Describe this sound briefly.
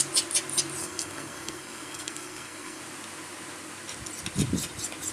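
Fireworks crackling in two rapid bursts of sharp pops.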